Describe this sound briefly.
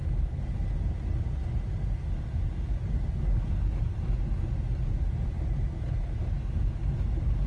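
Steady low rumble of a car driving on a gravel road, tyre and road noise with the engine underneath, heard from inside the cabin.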